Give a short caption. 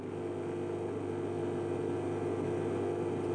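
Hotpoint Aquarius+ FDW70 dishwasher on a test fill.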